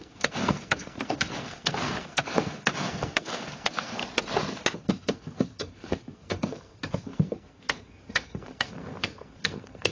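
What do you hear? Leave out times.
Machete-like metal blades chopping and scraping into hard-packed earth walls.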